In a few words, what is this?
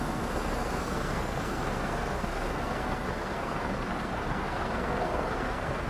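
diesel engine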